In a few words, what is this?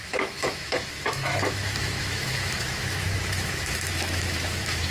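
frying pan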